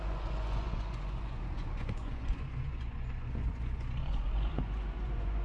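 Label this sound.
skidder engine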